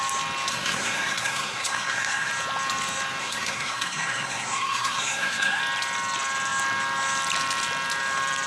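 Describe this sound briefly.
Wind and water ambience beside a choppy bay, with a steady hum of several held tones underneath, like a distant engine.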